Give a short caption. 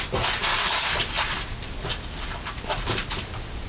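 Small plastic Lego pieces being handled and fitted together.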